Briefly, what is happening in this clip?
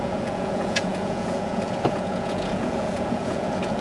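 Car heard from inside the cabin while driving slowly: a steady engine and road hum.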